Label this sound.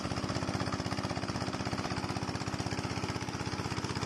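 diesel engine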